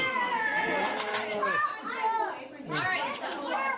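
Young children's high-pitched voices, several talking and calling out over one another while playing.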